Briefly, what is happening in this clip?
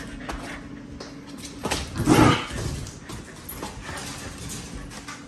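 An adult dog and a puppy vocalising in rough play, with two loud outbursts.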